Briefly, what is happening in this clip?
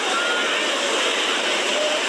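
Surf breaking and washing up on a sandy beach, a steady rushing hiss, with faint distant voices of people in the water.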